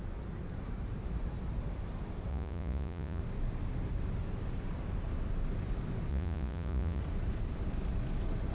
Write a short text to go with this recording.
walking in the Street, Traffic noise, A variety of shops and restaurants